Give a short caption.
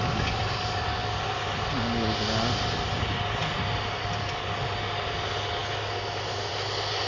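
Farm tractor engine running steadily under load as it pulls a strip-till planter bar through the field, a constant drone with a steady hum.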